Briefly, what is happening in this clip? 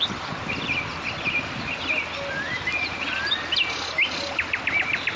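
Small songbird singing.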